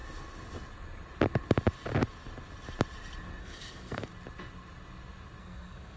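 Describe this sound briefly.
Falcon 9 first stage's nine Merlin 1D engines heard from the ground during ascent: a low rumble that fades as the rocket climbs away, with irregular sharp crackles and pops.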